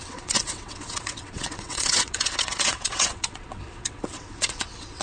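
Cardboard box and clear plastic blister packaging being handled and pulled open, with crinkling and scattered clicks, busiest about two to three seconds in.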